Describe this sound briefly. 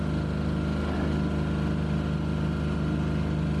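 Hatz diesel engine of a TowerLight VB-9 lighting tower running steadily, driving its 4 kVA generator.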